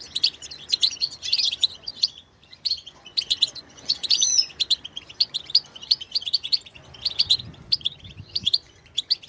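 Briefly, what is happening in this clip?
Several European goldfinches calling together in a dense, unbroken chatter of quick high chirps and short twittering trills.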